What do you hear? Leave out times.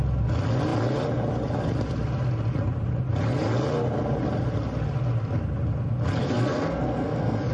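Audi RS6 (C8) 4.0-litre twin-turbo V8 with catted downpipes and a resonator delete, running stationary and free-revved again and again in a concrete parking garage.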